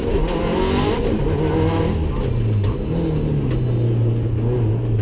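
Rally car's engine heard from inside the cabin, running at speed. Its pitch dips about three seconds in, then holds steady, with a few sharp clicks near the start.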